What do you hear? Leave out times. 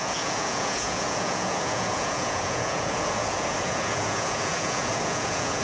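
Sumag monorail hay crane trolley travelling along its overhead rail: the drive motor and wheels make a loud, steady running noise on the track.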